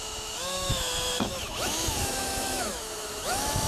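Electric drill with a small bit boring a pilot hole through a caravan roof. The motor whine comes in three runs, rising in pitch as it speeds up, holding, then falling as it slows.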